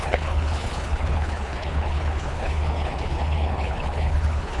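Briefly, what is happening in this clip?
Shallow creek water running steadily over rocks.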